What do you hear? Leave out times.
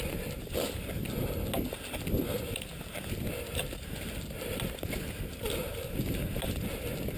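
Nordic skiing on a snowy trail: skis swishing over the snow and ski poles planting in short irregular clicks, over a steady low rumble of wind and movement on the body-worn microphone.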